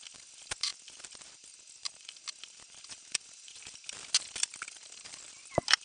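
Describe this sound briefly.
Paper rustling and crinkling as printed paper templates are handled, laid onto MDF and smoothed down by hand, with many scattered light clicks and taps.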